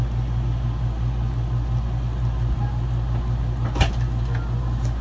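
A steady low hum, with a single sharp click about four seconds in.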